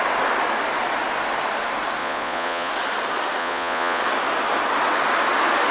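Steady road traffic noise: tyres and engines of vehicles passing on a town street, easing a little midway and swelling again near the end.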